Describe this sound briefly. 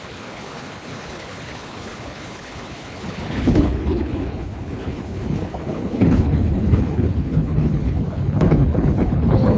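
Steady rain falling.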